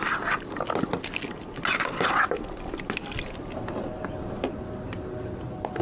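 Ladle knocking against a big metal pot as diced cured meat and vegetables are tipped into thick simmering grain porridge, a few sharp clinks and splashy scrapes over the first three seconds. After that it is quieter, with a wooden spoon stirring the porridge.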